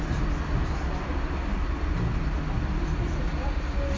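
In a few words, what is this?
bus engine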